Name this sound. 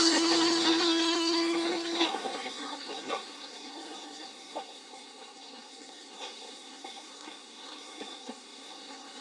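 blender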